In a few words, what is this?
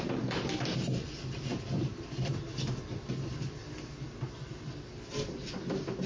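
electrical cable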